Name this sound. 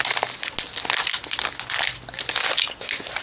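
packaging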